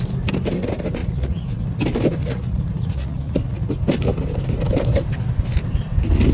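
Scattered scrapes and small clicks of grit and stones being handled in a dirt trench, over a steady low rumble.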